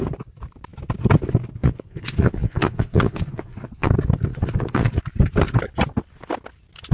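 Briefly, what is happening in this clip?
Hand disassembly of a plastic battery contactor block: scattered clicks and knocks of plastic housing parts and small components being handled and set down, with short scrapes.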